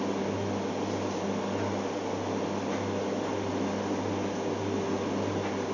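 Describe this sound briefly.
Primus FX105 commercial washing machine turning a duvet in its drum during the final rinse: a steady motor hum that stays even throughout, with faint clicks from the tumbling load.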